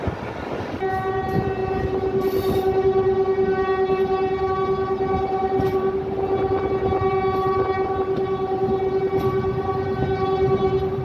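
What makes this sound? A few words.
train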